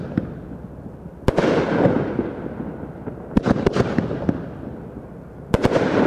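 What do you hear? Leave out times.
Aerial fireworks from a Crackling Brocade and King's Crown Gold Brocade combo firing shot after shot, about a dozen in all at irregular intervals.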